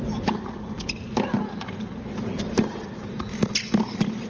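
Tennis rally on a hard court: a dozen or so sharp pops of the ball struck by rackets and bouncing on the court, at irregular intervals, over a steady crowd murmur.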